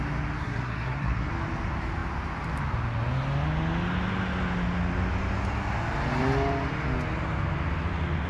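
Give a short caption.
A convoy of cars, mostly Volkswagen Sciroccos, driving past one after another, each engine rising in pitch as it accelerates away.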